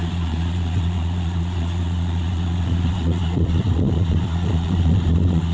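Tractor-driven cutter thresher running steadily with a constant low hum while dried crop plants are fed into it. Uneven low thumping joins in from about two and a half seconds in.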